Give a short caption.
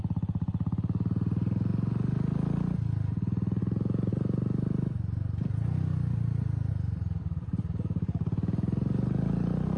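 Royal Enfield Classic 350's single-cylinder engine through an aftermarket exhaust while the bike is ridden: a deep, steady exhaust note that swells and eases several times.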